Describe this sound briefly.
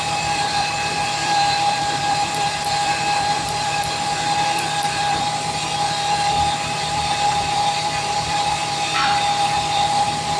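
Steady mechanical hum with a constant high-pitched whine, unchanging throughout, and a few faint clicks from the GPS unit's knobs and buttons being worked.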